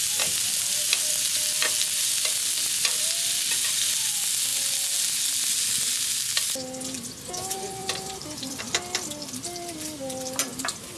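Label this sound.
sizzling meat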